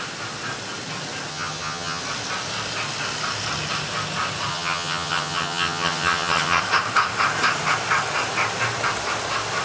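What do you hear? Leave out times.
Model railway trains running on the layout's track.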